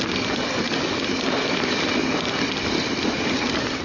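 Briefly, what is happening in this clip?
Mountain bike riding fast down a dirt race trail: knobby tyres rolling over dirt and roots, with the chain and frame clattering and rattling in a dense, irregular stream of clicks over steady rushing noise.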